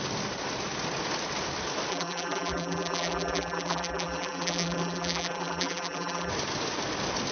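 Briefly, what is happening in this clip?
Heavy downpour: rain pouring down hard and steadily.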